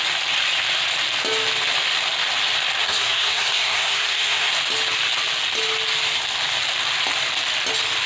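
Marinated chicken pieces sizzling steadily in hot oil in a kadai, with a spatula stirring them and knocking against the pan about six times, each knock leaving a short ring.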